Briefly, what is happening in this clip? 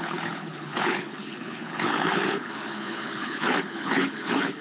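Steady engine and road noise from a car, broken by a series of sudden loud crashing bursts as a dump truck ahead overturns and slides off the road.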